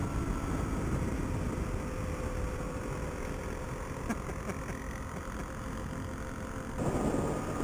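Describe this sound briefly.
Kawasaki KLR650's single-cylinder engine running at road speed, heard from the bike with wind rumbling on the microphone.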